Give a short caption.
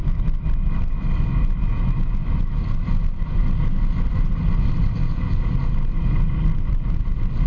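Polaris RZR side-by-side driving steadily along a gravel road: a constant engine and driving rumble, heavy in the low end.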